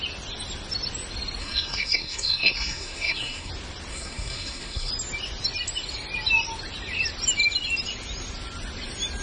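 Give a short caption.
Forest birds chirping and whistling, many short calls overlapping.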